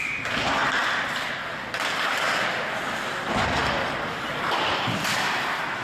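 Ice hockey play in an indoor rink: skates scraping and carving across the ice, with sharp clacks of sticks and puck and several thuds against the boards. A brief high steady tone, like a short whistle, sounds at the very start, just before play resumes.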